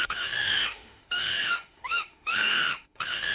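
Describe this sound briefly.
Recorded monkey calls: about a dozen loud hoots in quick succession, longer and shorter ones alternating, some of the short ones sweeping sharply up and back down in pitch.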